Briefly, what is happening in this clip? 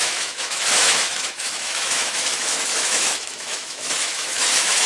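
A black plastic garbage bag being pulled open and handled, giving a steady crinkling, crackling rustle with louder swells.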